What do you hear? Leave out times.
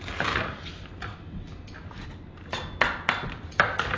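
Chef's knife dicing a red onion on a wooden chopping board: a few separate cuts striking the board.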